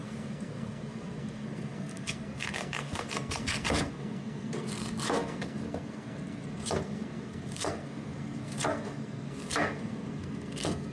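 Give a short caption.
Chef's knife cutting peeled onions on a plastic cutting board.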